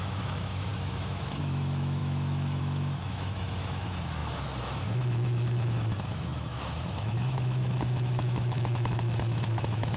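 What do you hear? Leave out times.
Classic MG Midget's four-cylinder engine and exhaust running on the move, recorded at the rear bumper, its note stepping up and down several times as the speed changes.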